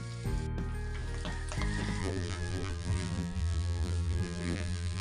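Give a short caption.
Pork belly, onions, tomatoes and peppers sizzling in hot oil in a stainless steel wok, with a spatula stirring and scraping them against the pan in short clicks and scrapes.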